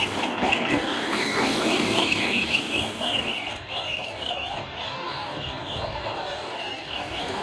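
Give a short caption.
Two RC monster trucks running over snow, their motors whining and rising and falling in pitch with the throttle.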